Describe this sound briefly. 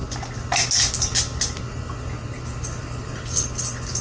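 A cat at a plastic treat-tower puzzle feeder.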